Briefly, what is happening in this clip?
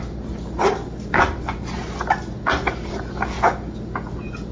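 Irregular clicks and knocks of kitchen things being handled.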